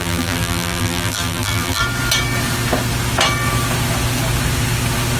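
Ham slices and eggs sizzling on a flat-top griddle over a steady low hum. About six sharp metallic clinks, some ringing briefly, come between about one and three seconds in.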